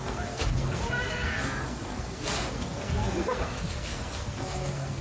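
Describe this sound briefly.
A voice calling out in drawn-out, wavering cries.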